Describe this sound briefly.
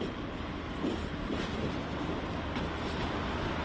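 CP diesel multiple unit moving slowly through the station, its engine droning steadily while the wheels click over rail joints and pointwork.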